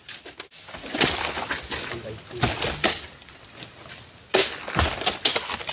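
Oil palm fruit bunches being handled and loaded onto a truck: a string of irregular sharp thuds and knocks, about seven in all, the loudest about four and a half seconds in.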